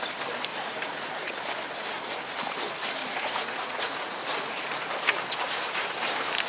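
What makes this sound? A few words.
horse hooves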